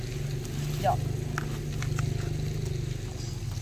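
A steady low mechanical hum, with a short voice call about half a second in and a few light clicks.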